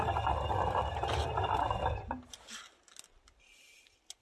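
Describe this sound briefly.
Hand-turned stone quern grinding wheat: the upper millstone scraping round on the lower stone in a steady grinding rasp.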